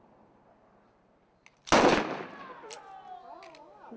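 A single-action revolver fires one loud, sharp shot about two seconds in, with a faint click just before it and a short trailing echo.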